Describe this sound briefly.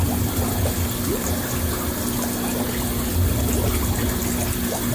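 Water churning and bubbling under strong circulation in a small round tub pond, with a steady low hum underneath.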